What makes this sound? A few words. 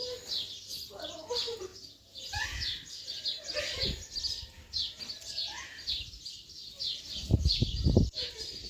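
bird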